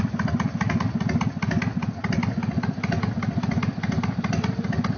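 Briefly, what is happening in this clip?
Harley-Davidson Fat Boy's 1340 cc Evolution V-twin, fitted with Screaming Eagle heads and exhaust, idling.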